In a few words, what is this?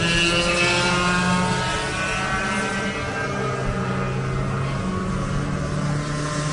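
go-kart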